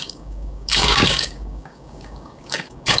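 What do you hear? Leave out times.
Stainless steel ladle scooping radish pieces and brine out of a steel bowl and pouring them into a kimchi container.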